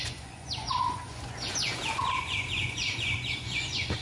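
Birds calling: sharp, high, downward-sweeping notes, running into a quick series of about five notes a second in the second half, with two brief lower whistles about one and two seconds in.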